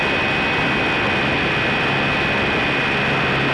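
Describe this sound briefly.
HobbyZone Super Cub RC plane heard from its onboard camera in flight: the electric motor and propeller give a loud, steady high whine over a rushing noise.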